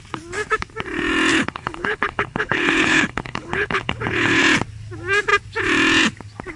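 Male silver pheasant calling: about five loud, harsh, falling squawks roughly every one and a half seconds, with quick runs of clicking notes and short rising chirps between them. The calling stops near the end.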